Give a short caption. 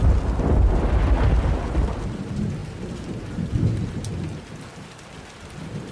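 Thunder rumbling over rain.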